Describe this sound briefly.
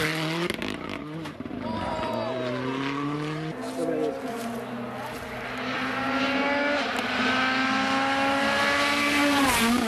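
World Rally Cars' turbocharged engines revving hard as they pass at speed on a tarmac stage, the pitch climbing through each gear and dropping at each upshift or lift, with several cars in turn.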